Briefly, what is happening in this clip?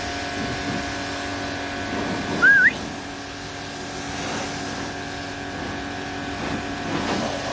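Pressure washer running with a steady motor-and-pump hum while a car is washed.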